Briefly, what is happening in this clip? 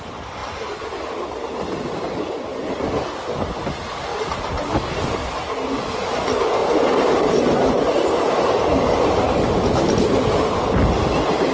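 An Indian Railways express passenger train's coaches running past at speed: a steady rumble and rattle of wheels on track.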